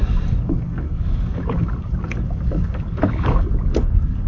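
Water lapping and splashing lightly against a kayak hull, with small scattered knocks and a steady low wind rumble on the microphone.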